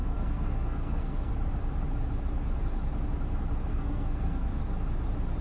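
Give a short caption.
City bus engine running with a steady low rumble, heard inside the cabin from the rear seat, its loudness unchanging throughout.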